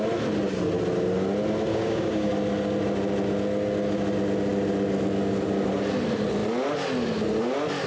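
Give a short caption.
Porsche 961's 2.9-litre twin-turbo flat-six fires up.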